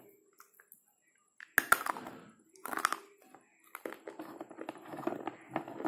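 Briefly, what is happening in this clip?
Slate pencils being bitten and chewed: a series of sharp crunching snaps as pieces are bitten off, with longer stretches of dry crunching chewing in between.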